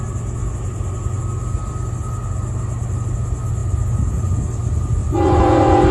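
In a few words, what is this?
train horn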